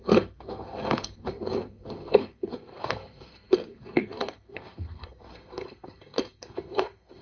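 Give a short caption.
Close-up chewing and crunching of toasted Argo cornstarch chunks.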